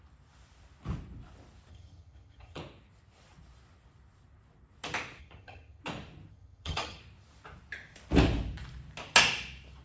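Rear engine-compartment door of a Blue Bird RE school bus being shut and latched: a series of metal knocks and clicks, the heaviest about eight and a half seconds in and again just before the end.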